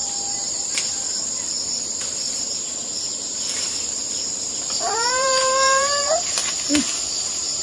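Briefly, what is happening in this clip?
Steady high-pitched chirring of insects.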